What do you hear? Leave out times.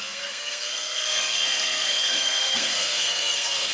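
Angle grinder with a cutting disc slicing along ceramic wall tiles, the motor tone wavering under load.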